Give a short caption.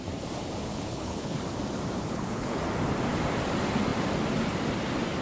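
Ocean surf.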